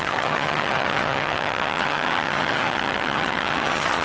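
Steady background hiss with no distinct event, and a couple of faint low thumps.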